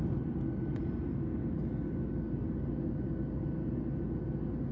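Cabin noise of an Akasa Air Boeing 737 MAX climbing after takeoff, heard from a window seat: a steady low rumble of jet engines and airflow, with a faint steady tone above it.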